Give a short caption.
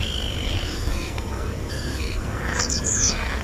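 Several wild birds calling: a sharp, high call that sweeps downward recurs about half a dozen times, with softer chirps and whistles between, over a steady low rumble.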